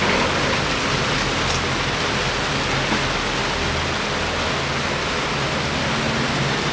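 Steady hiss of background noise with a faint low hum, even and unchanging throughout.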